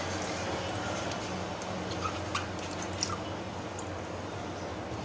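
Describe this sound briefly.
Tap water running into a bowl of sour cherries while hands swish them about, with small splashes and the light clicks of cherries knocking together.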